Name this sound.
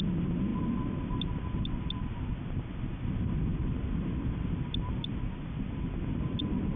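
wind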